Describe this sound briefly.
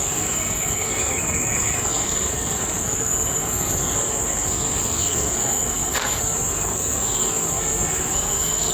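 Steady, high-pitched insect drone of forest crickets or cicadas.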